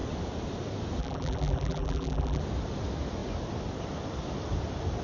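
Wind buffeting the microphone: a steady low rumble that swells and dips in gusts.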